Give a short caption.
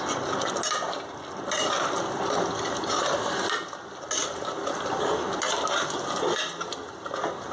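Mutton stirred into masala frying in oil in a pressure cooker: a perforated steel spoon scrapes and clinks against the pot over a steady sizzle.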